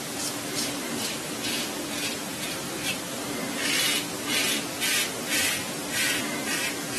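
Gillette Tech double-edge safety razor scraping stubble through shaving lather on the cheek: a run of short, faint, scratchy strokes, about two a second, a little louder about halfway through.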